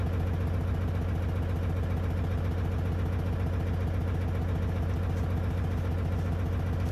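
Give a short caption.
An engine idling steadily, a loud, even, unchanging hum with no revs.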